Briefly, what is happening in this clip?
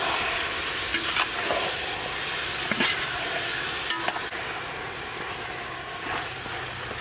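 Raw goat meat frying in hot chili and lemongrass paste in a metal pot, sizzling steadily while a metal ladle stirs it, scraping and knocking against the pot now and then.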